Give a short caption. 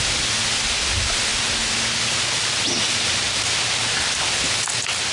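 Steady outdoor hiss of creekside ambience.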